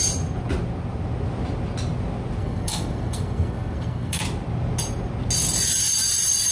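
Bait clicker of a conventional big-game fishing reel ratcheting in a steady high buzz as the spool turns. It stops just under half a second in, a few separate clicks and knocks follow as the reels are handled, and the buzz starts again about five and a half seconds in. The clicker is being checked for loudness and pitch: a loud clicker is wanted, and the two reels' clickers differ in pitch.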